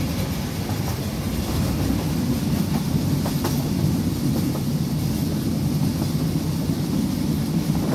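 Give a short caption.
Narrow-gauge passenger train running on 3 ft gauge track, heard from aboard an open-sided carriage: a steady rumble of the wheels on the rails.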